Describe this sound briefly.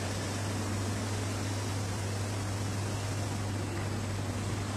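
Steady low machinery hum under a constant hiss, unchanging throughout, with no distinct knocks or handling sounds.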